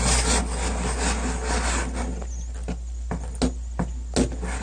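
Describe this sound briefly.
Hands handling plastic toys: soft rubbing and scraping with a few light clicks and knocks.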